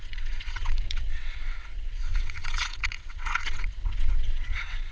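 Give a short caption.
Mountain bike descending rock slabs and loose scree: tyres crunching and scraping over stone and the bike rattling, over a steady low rumble.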